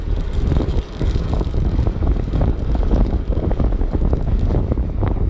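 Wind buffeting the microphone on a moving motor scooter, a loud, gusty low rumble over the scooter's running engine and road noise.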